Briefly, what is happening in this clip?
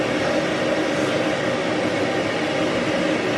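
Dog grooming blow dryer running steadily, air rushing from its hose with a constant whirring hum as a poodle puppy's coat is dried.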